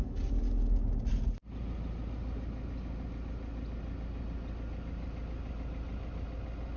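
Vehicle engine running with a low rumble. About one and a half seconds in it cuts off abruptly, and a steadier, quieter low hum continues.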